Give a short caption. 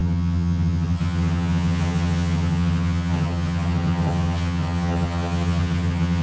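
Motorboat engine running steadily under way, with water rushing and splashing past the hull and some wind on the microphone.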